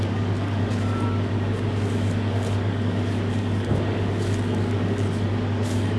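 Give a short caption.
Steady low mechanical hum of kitchen machinery, with faint scattered crinkles of cling film as it is rolled by hand on a steel counter.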